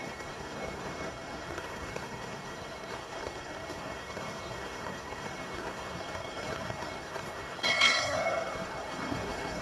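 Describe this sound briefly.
Rain falling steadily on a plastic tarp roof.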